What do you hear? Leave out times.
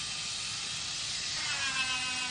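Electric angle grinder with an abrasive disc grinding the paint off a steel car door down to bare metal.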